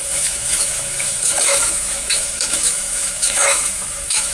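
Steel spoon stirring and scraping prawns, onions and tomatoes sautéing in an aluminium pressure cooker, over a steady sizzle of frying. Several sharp scrapes against the pot, the loudest near the end.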